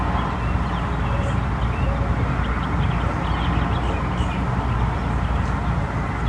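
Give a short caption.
Outdoor garden ambience: a steady low background rumble with many short, high bird chirps scattered throughout.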